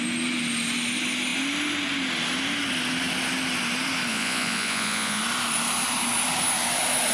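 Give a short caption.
Super stock pulling tractor's turbocharged diesel engine run up to full power on a pull, with a turbo whistle climbing to a high steady scream over the engine.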